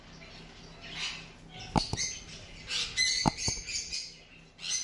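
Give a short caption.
Amazon parrot giving a string of short squawks and calls in bunches, with brief pauses between them.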